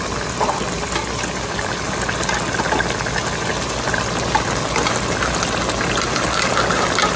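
Food cooking in a pot on the stove, a steady bubbling hiss with faint scattered pops.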